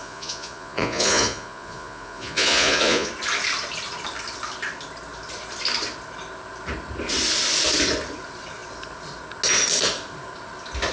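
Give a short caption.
Washing up by hand at a stainless-steel sink: the tap runs in two short spells, and metal pots and cutlery clatter and clink against each other and the sink.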